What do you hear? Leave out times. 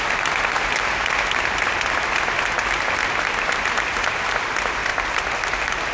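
Audience applauding.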